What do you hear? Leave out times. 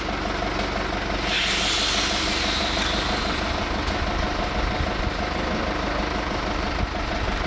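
A diesel engine idling steadily throughout.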